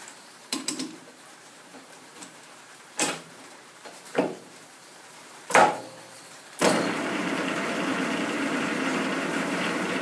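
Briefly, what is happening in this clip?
A handful of sharp metal clicks and knocks as the workpiece is seated and the lathe chuck is tightened with its chuck key.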